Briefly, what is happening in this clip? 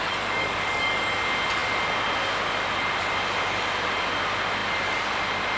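Steady urban background noise in a city plaza at night: an even hiss and rumble with a faint low hum and a thin high tone.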